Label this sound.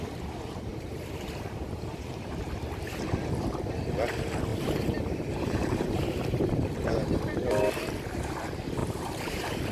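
wind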